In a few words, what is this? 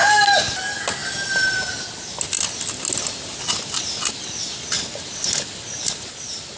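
rooster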